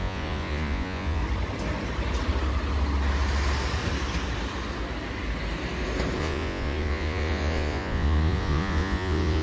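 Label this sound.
traffic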